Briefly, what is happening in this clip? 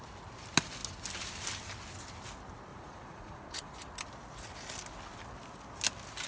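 Pruning shears snipping branches off a young loquat tree.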